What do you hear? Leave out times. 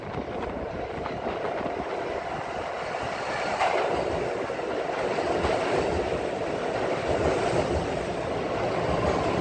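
R68 subway train pulling into an underground station. Its wheels rumble on the rails, loudest as the cars pass, with clicks over the rail joints. The sound fades as the train slows.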